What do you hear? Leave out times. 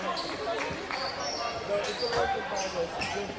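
Basketball dribbling and bouncing on a hardwood gym floor during play, with many short thuds scattered throughout, over a continuous hum of spectators' voices in the hall.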